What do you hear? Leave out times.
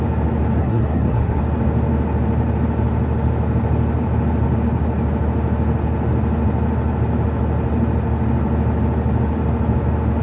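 Old International semi-truck's diesel engine and drivetrain running steadily at highway cruise, heard from inside the cab as a constant low drone with road noise and a faint thin high whine.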